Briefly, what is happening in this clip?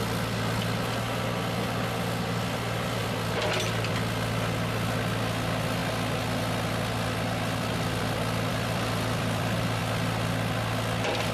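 Yanmar ViO38 mini excavator's diesel engine running steadily under hydraulic work as the boom, bucket and swing are operated, with a few short knocks along the way.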